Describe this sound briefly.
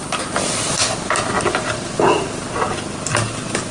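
Light, irregular clicks and taps of a Radiomaster AG01 mini all-metal CNC hall-effect joystick gimbal being fitted into a Radiomaster Zorro radio controller and seated in place.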